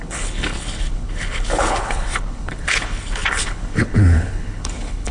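A quiet pause in a small room: faint rustling and a few soft clicks, with a brief faint murmur or breath about two seconds in and again about four seconds in.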